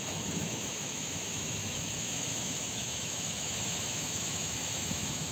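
Strong wind gusting through tree foliage ahead of a rainstorm, a steady rush with low buffeting on the microphone that swells and eases.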